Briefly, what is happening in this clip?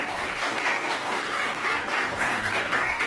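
Audience applauding, a dense patter of many hands clapping that starts a moment in.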